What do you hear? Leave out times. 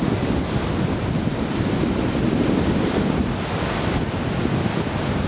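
Surf washing on the shore with wind buffeting the microphone: a steady rushing noise, heaviest in the low end.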